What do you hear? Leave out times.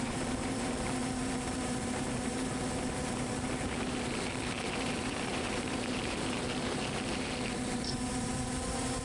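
A quadcopter drone's motors and propellers running steadily in flight: a loud buzzing hum made of several steady tones, recorded by the camera on board the drone.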